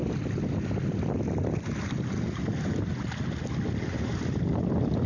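Wind rumbling on the microphone over choppy sea water washing against rocks, a steady loud noise without distinct events.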